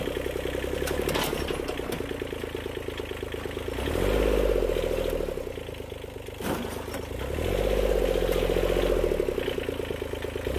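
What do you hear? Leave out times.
Kubota compact tractor's diesel engine running and revving up and settling back several times as the front loader is worked, with occasional knocks and scrapes of metal.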